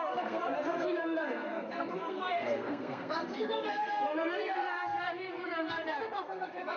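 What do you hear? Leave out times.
Several women's voices talking over one another, some through microphones, with the echo of a large hall.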